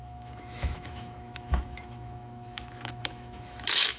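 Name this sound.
cordless drill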